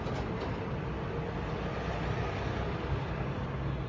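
Steady engine and road rumble of a moving vehicle, heard from inside it, with city traffic passing outside.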